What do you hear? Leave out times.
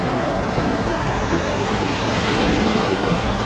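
Rushing whitewater of a creek rapid, heard close up from a kayak running it, with wind noise on the microphone. The rush grows gradually louder as the rapid gets nearer.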